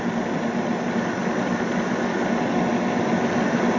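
Electric stand mixer running steadily, whisking egg whites and sugar in a steel bowl toward meringue: a constant motor hum with the whirr of the whisk.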